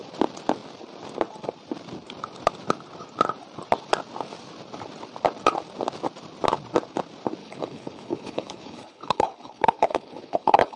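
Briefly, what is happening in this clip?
Dry clay chunks crunched and chewed in the mouth.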